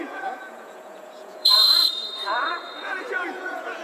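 Referee's whistle blown once, a short shrill blast of about half a second a little under two seconds in, signalling that the penalty kick may be taken. People's voices call out around it.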